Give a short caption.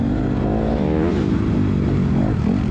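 Motocross dirt bike engine revving hard and backing off again and again as it is ridden around the track.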